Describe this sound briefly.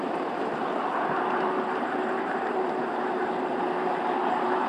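Miniature ride-on railway train running along its track, with a steady rolling noise from the wheels on the rails.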